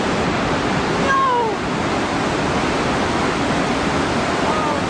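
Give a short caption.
Steady rushing roar of the big whitewater rapid at Lava Falls on the Colorado River. Faint short calls rise above it a few times.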